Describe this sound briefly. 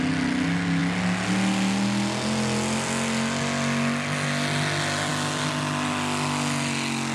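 V-8 engine of a hot rod pulling tractor running flat out as it drags the weight sled down the track, its pitch wavering with the load.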